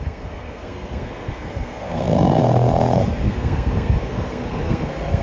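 A young pug snoring in its sleep: quieter snoring breaths throughout, with one long, loud snore about halfway through.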